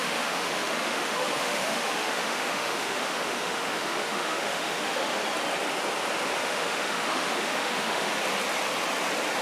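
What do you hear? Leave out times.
A steady, even rushing hiss that holds at one level throughout, with no tones, rhythm or separate knocks in it.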